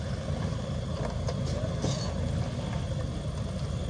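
A car engine idling close by: a steady low rumble, with a few faint ticks about halfway through.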